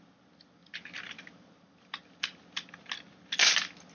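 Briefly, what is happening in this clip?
Plastic clicks and snaps of a Lego Technic rubber-band gun being handled.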